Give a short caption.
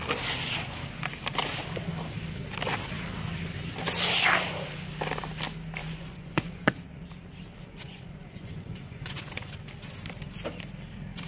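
Hands crumbling dry cement lumps and powder in a tub: irregular gritty crunching and scraping.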